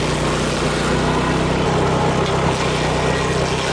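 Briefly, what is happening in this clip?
Engine of the Power King stump grinder rig running steadily at an even level, with no pauses or changes in speed.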